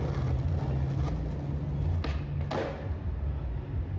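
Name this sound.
skateboard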